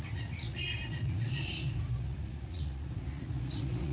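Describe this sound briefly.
Small aviary birds chirping in short, scattered calls over a steady low rumble.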